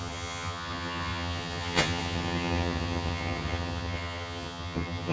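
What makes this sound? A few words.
workshop ambience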